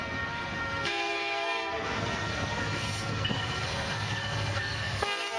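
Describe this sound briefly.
An approaching Union Pacific diesel freight train sounding its locomotive horn in three blasts, a short one between two longer ones.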